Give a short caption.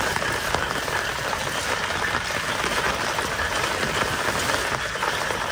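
Steady hiss of monsoon rain and vegetables frying in a pan, with frogs croaking throughout.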